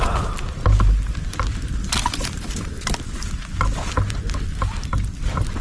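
A campfire crackling in light rain: irregular pops and taps throughout, with a dull thump about a second in.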